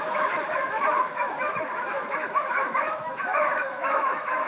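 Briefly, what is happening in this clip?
Many dogs barking at once in a dense, unbroken chorus of overlapping calls.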